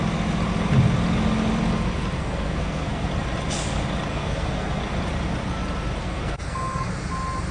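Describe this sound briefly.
Heavy cleanup machinery working: a low diesel engine hum.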